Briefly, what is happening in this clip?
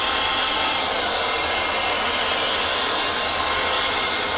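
Handheld hairdryer running steadily, blowing air across wet acrylic paint on a canvas. A thin, steady motor whine sits over the rush of air.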